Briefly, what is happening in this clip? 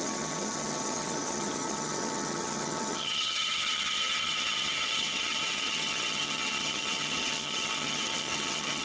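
1970s Mori Seiki NC lathe running, its spindle turning steadily with a constant machine hum while a boring bar cuts the bore of a metal intake spigot.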